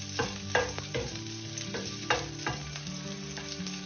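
Whole green chillies frying in hot oil in a nonstick pan, sizzling steadily, while a wooden spatula stirs them, with sharp clicks and pops, most of them in the first second and a half.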